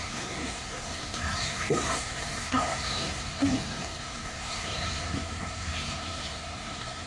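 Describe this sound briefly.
Stir-fry of vegetables and gembus sizzling in a wok while a spatula tosses it, with scattered scrapes and knocks of the spatula against the pan.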